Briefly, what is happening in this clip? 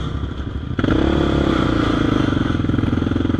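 Quad bike (ATV) engine heard from on board while riding, its revs rising and falling again and again as the throttle is worked.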